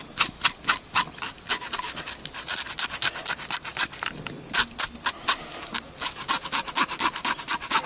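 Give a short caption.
A fast run of sharp taps and scrapes while a skinned snake is handled.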